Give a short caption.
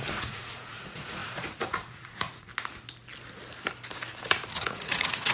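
Clear plastic protective film on a diamond painting canvas crinkling and rustling as hands press and smooth it down onto the sticky canvas.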